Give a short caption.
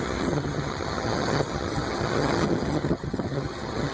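Steady rush of the Niagara River's whitewater rapids and whirlpool, with wind gusting on the microphone.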